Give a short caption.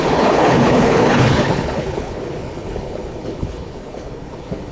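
An express train's coaches passing on the adjacent track at close range, heard from the open door of a moving coach.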